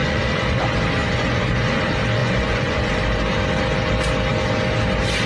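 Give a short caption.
Car engine idling steadily as the car creeps slowly forward at low speed, under an even hiss with a few constant hum tones.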